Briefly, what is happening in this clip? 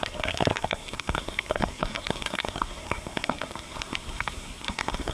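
Raindrops hitting the surface of a swimming pool, heard from a camera at and below the waterline.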